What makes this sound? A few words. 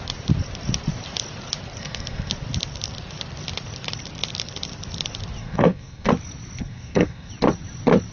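mortar and pestle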